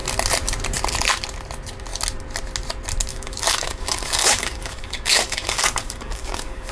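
Foil wrapper of a Donruss Optic Fast Break basketball-card pack crinkling and crackling as it is picked up, handled and torn open, with the busiest crackling in the second half.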